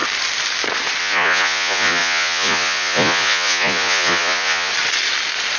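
Meat sizzling in a frying pan over a wood campfire: a steady high hiss with scattered sharp pops and crackles, the loudest about one and a half seconds in.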